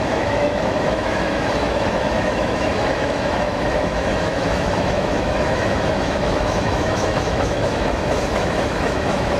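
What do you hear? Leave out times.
Freight train of covered hopper grain cars rolling past, a steady, loud rumble and clatter of steel wheels on the rails.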